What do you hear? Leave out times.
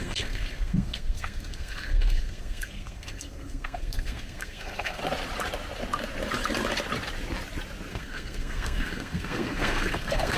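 Swamp water sloshing and trickling, with scattered light splashes, clicks and the rustle of leaves as someone pushes through dense swamp plants.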